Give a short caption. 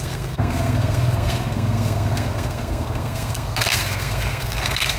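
Ears of corn being snapped off the stalks amid rustling corn leaves: several short, sharp cracks and rustles.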